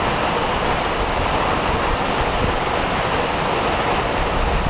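Heavy rain pouring down in a storm: a loud, steady, even rush of noise with no breaks.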